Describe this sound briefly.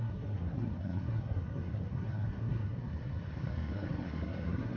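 Steady cabin noise of a Boeing 737-800 in flight: the drone of its CFM56 turbofan engines and rushing air, mostly low rumble. Faint steady tones come and go, and the sound shifts in character a couple of times.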